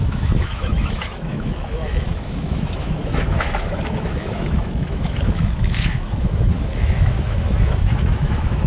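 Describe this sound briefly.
Wind buffeting the microphone over open water, with scattered clicks and short whirs from a spinning reel as a fish is played on the line.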